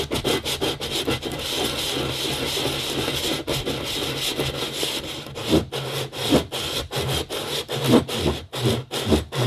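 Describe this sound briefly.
A bronze raw water pump housing rubbed by hand against a sandpaper disc in many quick back-and-forth strokes: the mating face is being lapped flat and true.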